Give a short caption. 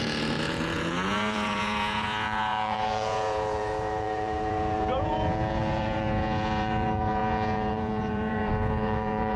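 RC tow plane's engine and propeller running at high power for an aerotow launch.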